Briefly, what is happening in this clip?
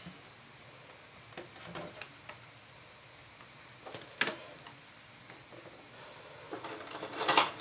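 Scattered light taps and knocks on a tabletop.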